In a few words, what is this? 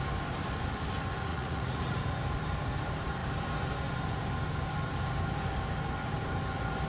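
machinery hum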